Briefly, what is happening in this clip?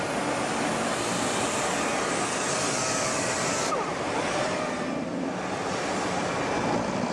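Steady din of woodworking sanding machinery: hand-held orbital sanders working veneer panels, with a wide-belt sanding machine running alongside.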